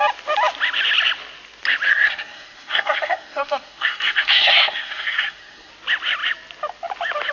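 Bewick's swans (tundra swans) calling: repeated bursts of honking, yelping calls about a second apart, several voices overlapping.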